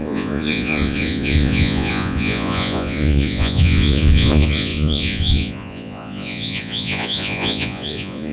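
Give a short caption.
A small bird chirping in rapid trains of short, high notes, again and again, over a steady low hum.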